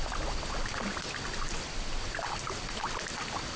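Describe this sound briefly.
Hooked brook trout thrashing at the water surface, making a run of short, irregular splashes.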